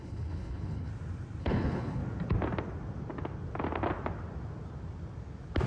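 Aerial fireworks shells bursting. There is a sharp boom about one and a half seconds in and another a moment later, then a cluster of crackling pops around four seconds, and two more booms near the end, all over a steady low rumble.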